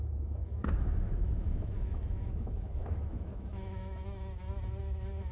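Low rumble with a sharp bang about half a second in, then a housefly buzzing in flight for about two seconds, wavering slightly, stopping as it lands.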